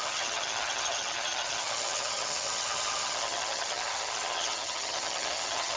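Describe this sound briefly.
Bench belt grinder running as a steel sword blade is ground against the abrasive belt: a loud, steady grinding noise.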